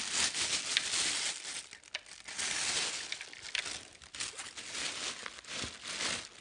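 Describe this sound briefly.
Clear plastic bag crinkling and rustling as it is handled around a folding speaker stand.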